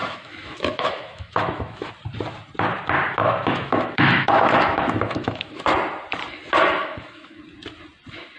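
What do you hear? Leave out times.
Wooden spatula beating and scraping a thick, hot flour dough in a stainless steel saucepan.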